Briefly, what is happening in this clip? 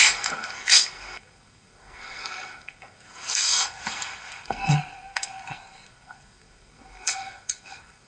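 Plastic housing clips of a Nokia N80 snapping loose as the shell is pried apart with a plastic opening tool.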